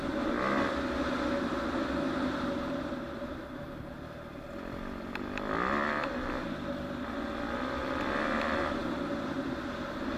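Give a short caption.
Yamaha YZ250F four-stroke single-cylinder dirt bike engine under way, revving up and dropping back again and again as the bike rides along a dirt track, with wind buffeting the microphone.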